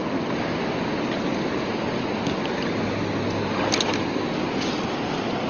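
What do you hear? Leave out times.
Steady rush of a fast-flowing river running high.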